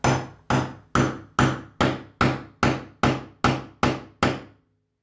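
Hammer tapping a metal drain removal tool down into a bathtub drain: about a dozen even strikes at a little over two a second, each ringing briefly, wedging the tool in so it grips the drain and won't slip when turned. A single faint knock follows about a second after the last strike.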